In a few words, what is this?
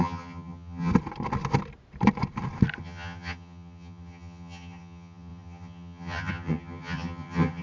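peanuts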